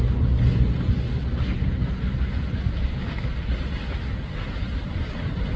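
Grass fire burning through dry grass: a steady rumbling roar with faint crackles.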